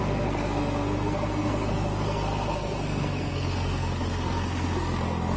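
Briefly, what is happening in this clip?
JCB backhoe loader's diesel engine running under working load as the front loader shifts soil, its note stepping up and down as the throttle and load change.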